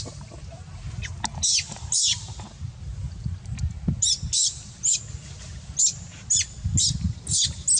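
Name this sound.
animal calls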